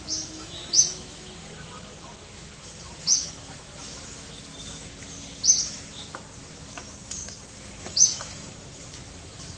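A bird calling: five short, sharp, high-pitched chirps, spaced irregularly one to two and a half seconds apart.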